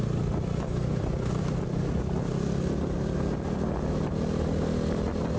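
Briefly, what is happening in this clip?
Motor scooter's engine running under way, with wind buffeting the microphone.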